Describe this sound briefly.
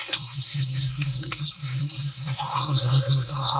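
Night insects, crickets, chirping steadily.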